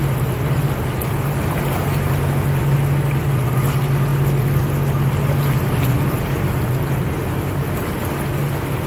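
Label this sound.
motorboat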